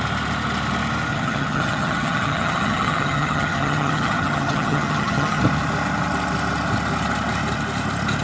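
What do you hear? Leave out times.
Massey Ferguson 135 tractor engine running steadily while pulling a hay rake.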